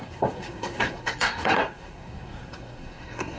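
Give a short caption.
Light clicks and taps of a plastic measuring cup scooping cauliflower rice from a ceramic bowl and tipping it into plastic meal-prep containers.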